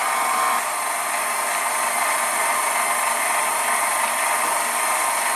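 KitchenAid stand mixer's electric motor running steadily, driving a pasta cutter attachment as a sheet of egg pasta is fed through and cut into fettuccine.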